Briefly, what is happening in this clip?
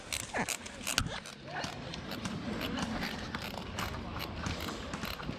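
Footsteps and rattling kit of an airsoft player on the move.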